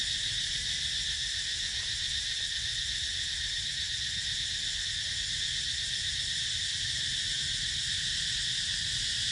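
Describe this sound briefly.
Steady chorus of insects, an unbroken shrill drone that neither rises nor falls, over a low rumble.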